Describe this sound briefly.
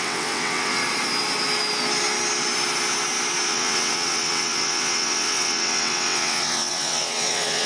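CNC router spindle running steadily with a high whine while its bit mills G10 fibreglass sheet, over a constant cutting hiss.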